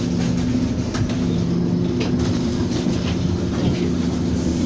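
Scania OmniCity double-decker bus engine idling steadily, heard from inside the lower deck, with a few light knocks and rattles.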